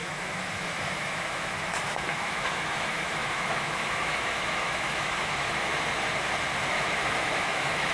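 Model trains running on a home layout's track, a steady rolling hiss that grows a little louder in the second half, with two sharp clicks a little over one and a half seconds in.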